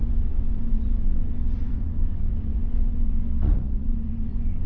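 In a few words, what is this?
vehicle engine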